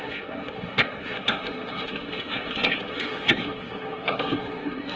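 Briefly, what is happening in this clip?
Hot oil sizzling steadily in a wok over a wood fire, with a ladle stirring and knocking against the wok several times.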